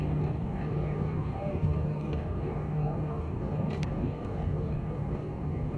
Soundscapes > Nature
East River- Calm Night hellgate bridge Queens New York
East River New York in Astoria Queens. Calm river. Stereo. Field recording using two comica vm40 mics.